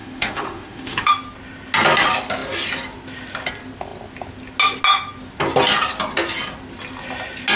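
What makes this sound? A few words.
spoon and pan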